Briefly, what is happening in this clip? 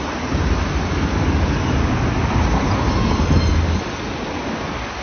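Road traffic passing on wet asphalt, tyres hissing on the wet road surface.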